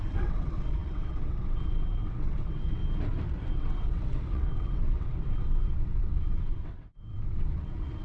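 DAF XF lorry engine running while the truck is rocked back and forward to free a stuck sliding extendable container trailer, with the reversing alarm beeping just under once a second. The sound drops out briefly near the end.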